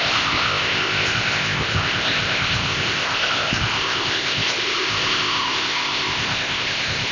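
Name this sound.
rain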